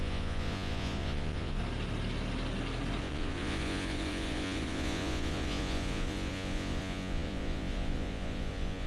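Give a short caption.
Diesel engine of a heavily loaded log truck labouring up a steep, muddy dirt slope, its pitch rising and falling as the driver works the throttle.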